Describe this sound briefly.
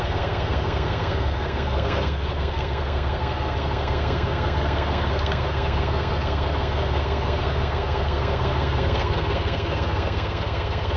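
Heavy diesel engine of yard lifting equipment running close by, its pitch and load changing a few times as a railcar wheel set is lifted.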